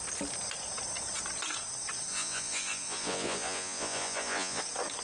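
A steady, high-pitched chorus of insects, with rustling of tent fabric and scattered clicks and knocks as a tent is taken down, its pole pulled out and the fabric gathered up.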